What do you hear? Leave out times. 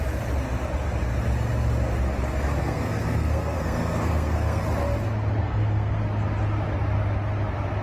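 Jeep Wrangler JL engine running at low revs as it crawls slowly over a muddy off-road trail, a steady low drone.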